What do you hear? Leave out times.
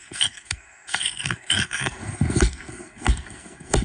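A hatchet chopping into a log.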